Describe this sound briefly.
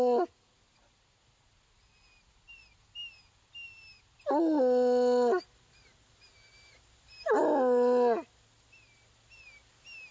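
Bluetick coonhound baying.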